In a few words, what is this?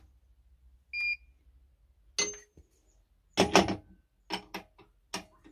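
cordless drill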